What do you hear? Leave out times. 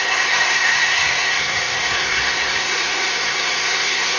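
CNC router spindle milling a lock cutout in an aluminium door profile.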